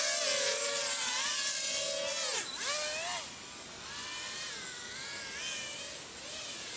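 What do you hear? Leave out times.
Micro FPV quadcopter's brushless motors (DYS 1104, 4000 kV) spinning 3-inch Gemfan props, whining with a pitch that rises and falls as the throttle changes.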